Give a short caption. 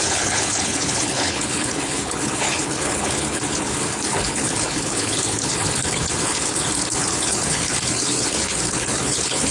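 Consul top-load washing machine filling: a steady stream of water runs and splashes into the tub onto the clothes, with fine spattering ticks throughout.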